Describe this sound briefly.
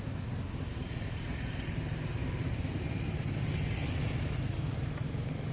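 Motorcycle ride in city traffic: steady engine and road noise, with a few brief swells of other vehicles' sound.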